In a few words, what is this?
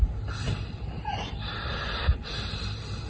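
dog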